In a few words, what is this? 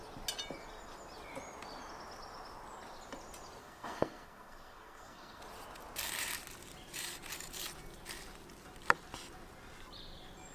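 pouring liquid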